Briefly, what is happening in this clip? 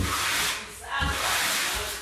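Handheld wallpaper smoothing tool swiped over pre-pasted vinyl wallpaper on a ceiling, pressing the paper flat.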